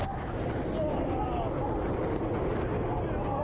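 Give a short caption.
Roller coaster train running at speed, heard from a rider's seat: wind buffeting the microphone over the train's rumble on the track, with riders screaming and shouting throughout.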